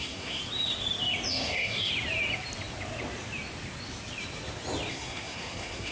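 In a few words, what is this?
rain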